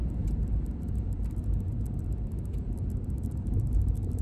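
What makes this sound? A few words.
car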